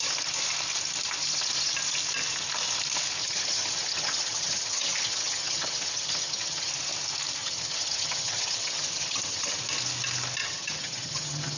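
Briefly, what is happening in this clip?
Shrimp sizzling steadily in hot oil with lemongrass and ginger, with scattered light clicks of chopsticks against the pan as they are stirred.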